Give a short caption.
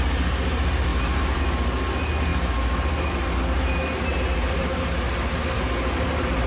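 LORAM rail grinder train rolling past close by: a loud, steady, deep rumble of its engines and wheels on the rails.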